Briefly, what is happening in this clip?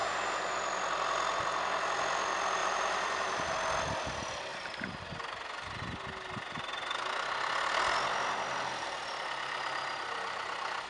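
John Deere farm tractor's diesel engine running under load as it pulls a disc implement through the field, with a whine that slides up and down in pitch.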